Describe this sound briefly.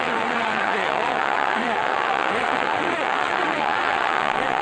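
Large arena crowd at a boxing match shouting and cheering, many voices overlapping in a steady din that does not let up.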